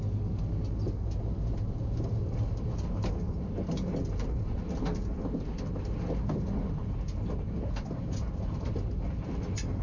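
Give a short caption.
A Pro Mod 1967 Mustang's race engine running at low speed, heard loud from inside the open cockpit.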